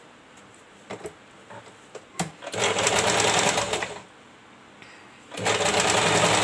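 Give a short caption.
Electric sewing machine stitching a fabric strip in two runs.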